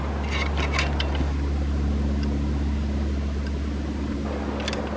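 Light clicks and taps of an aluminium Yagi antenna element being fitted into its mount on the boom, a cluster about half a second in and one more near the end, over a steady low hum.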